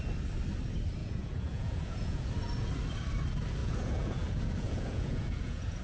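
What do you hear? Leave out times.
Steady city road traffic noise, mostly a low rumble of vehicles.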